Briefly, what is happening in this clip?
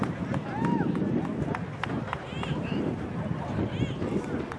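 Indistinct voices of people talking around the field, with scattered sharp ticks and taps.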